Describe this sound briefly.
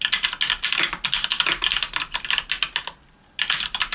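Typing on a KBDfans Tofu60 aluminium-case keyboard with stock Everglide Sky Blue linear switches, an aluminium plate and GMK keycaps.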